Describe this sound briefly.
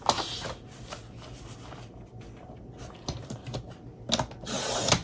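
Paper being handled and slid into place on a Fiskars paper trimmer on a cutting mat: scattered taps and clicks.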